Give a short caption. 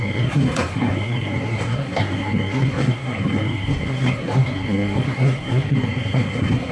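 Miele Novotronic W971 washing machine turning its drum in a wash cycle: a steady motor hum with a faint high whine and the light knocks of tumbling laundry.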